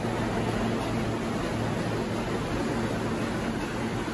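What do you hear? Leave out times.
New York City subway train moving along the platform: a loud, steady rumble of the cars on the rails with a faint low hum underneath.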